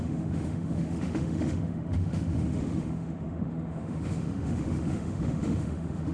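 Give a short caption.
A city bus heard from inside while it drives: a steady run of engine and road noise with scattered rattles and knocks from the cabin.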